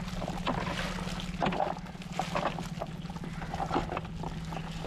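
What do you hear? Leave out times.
A cast net being shaken out over a wet plastic tub: a large catch of small fish drops and flaps in the tub, with splashing, dripping water and scattered knocks against the tub. A steady low hum runs underneath.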